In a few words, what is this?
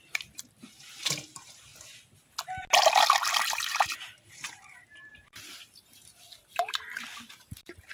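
rooster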